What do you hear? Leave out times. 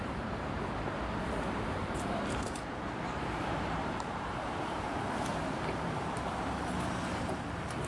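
Steady city road traffic noise: cars passing on a busy street.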